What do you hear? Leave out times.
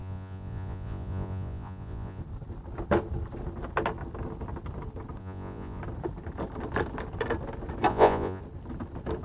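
Wind rumbling on the microphone, with scattered knocks, clicks and rattles from gear being handled on a wooden platform deck.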